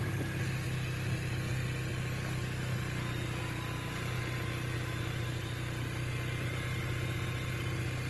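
Four-wheeler (ATV) engine running at a steady, even speed while riding along a dirt trail, with no revving.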